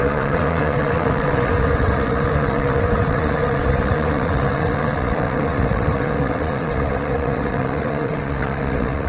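Kubota M6040 SU tractor's diesel engine running steadily under load while levelling a flooded rice field, fading slightly as it moves away.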